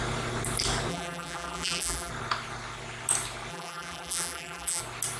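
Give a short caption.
Computer mouse clicking: about a dozen short, sharp clicks at an uneven pace, several in quick pairs, over a faint steady hum.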